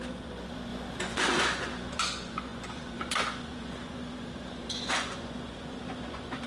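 Metal clanks and a scraping rattle as the AGS-17 grenade launcher's steel drum magazine is lifted and fitted onto the launcher: about five separate knocks, with a longer scrape about a second in.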